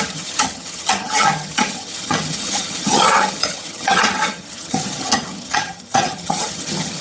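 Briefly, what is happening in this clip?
Steel spoon stirring and scraping grated coconut as it roasts in a little ghee in a frying pan: frequent irregular clicks and scrapes of the spoon on the pan over a light sizzle.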